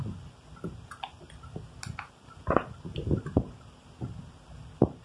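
Handling noise of fingers on a mobile phone's plastic casing: irregular soft rubbing and small clicks, with a few sharper clicks near the end.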